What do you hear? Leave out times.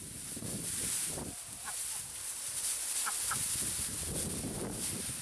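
Plastic carrier bag rustling and crinkling as grass is shaken out of it.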